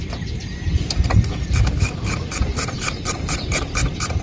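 Hand tool working on the bolts of a Cessna 208B Grand Caravan wheel's brake assembly during a brake lining change: a steady run of short rasping clicks, about six a second, that starts a little under two seconds in, over a low rumble.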